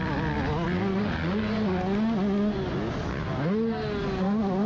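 Yamaha YZ125 two-stroke motocross engine under hard throttle, its pitch rising and falling as the rider works the throttle. It falls off about three seconds in and climbs sharply again just after.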